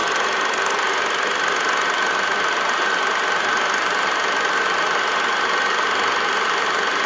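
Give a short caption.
8mm film projector running, a steady mechanical whir with a constant high whine.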